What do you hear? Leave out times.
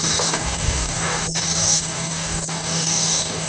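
Insects calling.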